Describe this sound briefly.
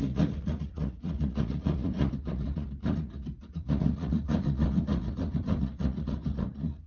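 Plasterboard jab saw cutting through a plasterboard wall with rapid back-and-forth strokes. It comes in several runs broken by short pauses and a few single strokes.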